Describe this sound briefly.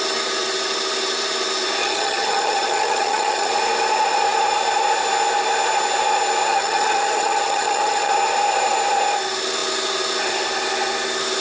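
Metal lathe at 800 RPM turning steel: a steady motor and gearing whine.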